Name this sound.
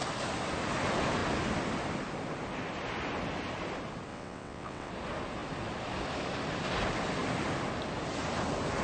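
ocean waves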